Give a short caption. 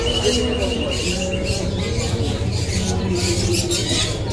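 Caged birds chirping and squeaking.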